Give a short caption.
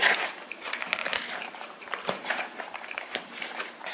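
Close-up chewing of crisp lettuce and shredded carrot salad: an irregular run of small crunches and wet mouth clicks.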